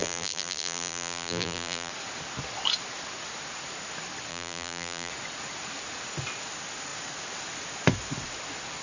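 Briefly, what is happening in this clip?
Steady high-pitched insect chorus in the evening woods. A few light clicks and short rustles of tableware and chopsticks come over it.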